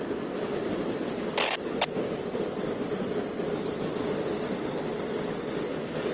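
FDNY fire engine's diesel engine running steadily in the firehouse bay, a dense rumble. A short hiss and a sharp click come about one and a half seconds in.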